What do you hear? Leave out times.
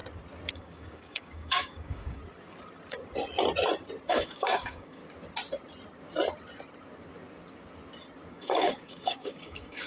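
Irregular small clinks, taps and scrapes of a broken terracotta shard being set against a clay pot and pressed into potting soil, with busier clusters of scraping now and then.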